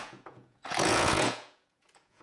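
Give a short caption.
DeWalt 18V XR cordless SDS hammer drill in chisel mode, hammering a small chisel bit into a plastered wall to cut out a socket back-box recess.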